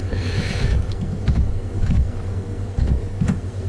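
Scattered faint clicks and taps from a computer keyboard and mouse being worked, with low thuds from the desk.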